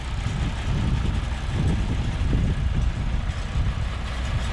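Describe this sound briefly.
Heavy machinery from a sugarcane loading operation: engines running steadily, with occasional sharp clanks and knocks.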